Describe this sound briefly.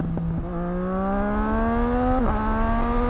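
A 2024 Triumph Street Triple RS's 765 cc inline-three engine through a Zard titanium exhaust.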